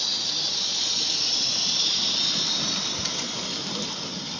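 16mm-scale live steam locomotive hissing steam steadily, with no distinct exhaust beats. It grows a little louder, then eases off toward the end.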